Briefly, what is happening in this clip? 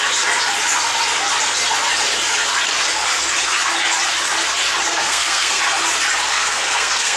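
Aquarium water circulating: a steady hiss of splashing, bubbling water, with a faint steady low hum underneath.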